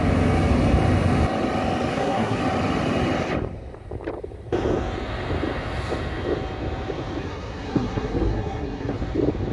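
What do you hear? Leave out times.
Diesel engine of an SSP ballast-regulator track-maintenance machine running steadily on the railway line.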